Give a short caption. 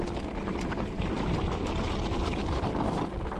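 E-bike riding fast downhill over rough ground: a continuous rumble of tyres and rushing air on the microphone, with many small knocks and rattles from the bike over bumps.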